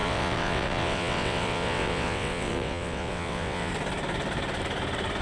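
Minibus coach engine idling steadily.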